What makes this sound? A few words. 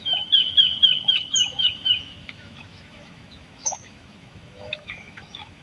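bird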